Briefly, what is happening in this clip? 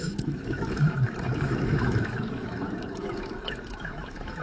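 Scuba diver breathing through a regulator underwater.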